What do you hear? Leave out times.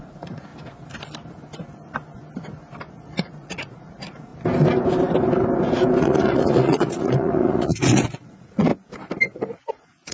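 Hands handling small plastic and leather organizers: a run of clicks, taps and scrapes as cases and lids are opened, folded and set down.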